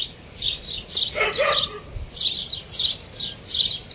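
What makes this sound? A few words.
bird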